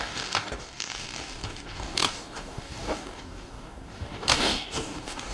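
An UPPAbaby Vista stroller seat being set onto its frame adapters: a couple of sharp plastic clicks, then a brief rustle of handling about four and a half seconds in.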